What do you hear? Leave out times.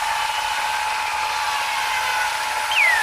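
Steady hiss of a small gas-cartridge burner flame with a faint steady tone, used for softening and bending glass tubing.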